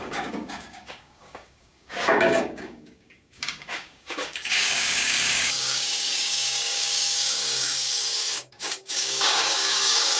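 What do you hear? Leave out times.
Irregular rustling, clicks and clunks as old wiring is pulled loose from a rusty steel vehicle frame.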